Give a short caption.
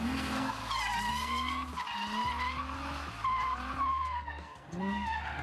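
Nissan 350Z drift car sliding through a corner, its engine revving up again and again in rising pulls while the tyres squeal in wavering stretches.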